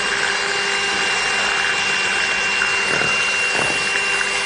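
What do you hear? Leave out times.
Electric hand mixer running at one steady speed, a constant motor whine, beating cake batter.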